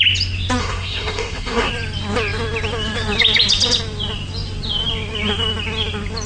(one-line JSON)
{"title": "Nova vas, Miren, Slovenia - Birds", "date": "2020-05-17 09:50:00", "description": "Recorded in a forest near small valley. Recorded with ZOOM H5 and LOM Uši Pro, Olson Wing array. Best with headphones.", "latitude": "45.85", "longitude": "13.60", "altitude": "192", "timezone": "Europe/Ljubljana"}